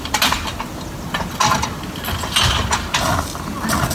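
Irregular metal clicks and knocks from the poles of a military CP tent frame being handled and fitted together, the sharpest about one and a half seconds in, with steps on gravel.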